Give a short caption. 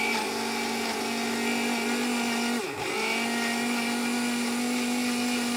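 Electric countertop blender running at speed, loud and steady, chopping onion, herbs, garlic, ginger and oil into a paste.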